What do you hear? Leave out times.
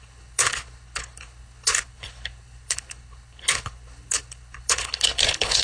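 Small plastic lottery balls dropped one by one into a wire ball cage, making irregular sharp clicks and light clatters.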